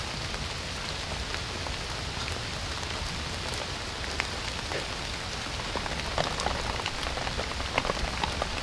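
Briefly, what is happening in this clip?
Rain falling with a steady hiss.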